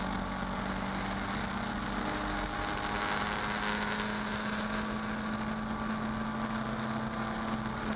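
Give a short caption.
Datsun 510 race car's engine heard from inside the cabin at racing speed.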